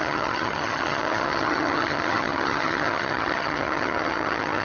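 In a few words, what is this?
roller coaster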